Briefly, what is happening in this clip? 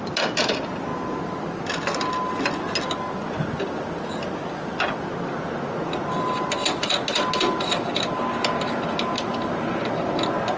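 Scattered small metallic clicks and clinks of wire terminals and pliers being handled at the terminal posts of a Ford Model T's coil box.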